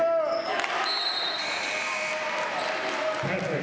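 Sounds of a basketball game in a gym: a basketball bouncing on the hardwood court with sharp knocks, short high squeaks typical of sneakers on the floor, and voices from players and spectators.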